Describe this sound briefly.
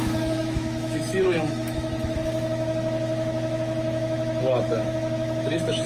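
Old DC electric motor with brushes, run from a speed controller, spinning at a steady speed with a steady whine and hum.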